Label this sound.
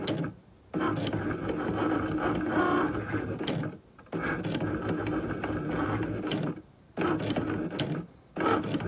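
cutting machine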